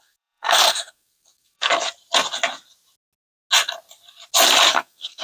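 Swisstech Gerundet folding pocket knife slicing into a sheet of notebook paper with its untouched factory edge: a series of short, papery slicing strokes with brief silences between them.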